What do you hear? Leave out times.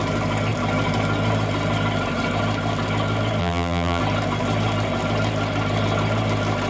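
Yamaha STR28 cruiser's inboard engine idling steadily, run with its sterndrive out of the water.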